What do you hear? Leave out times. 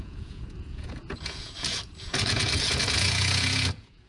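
A power tool running in two bursts.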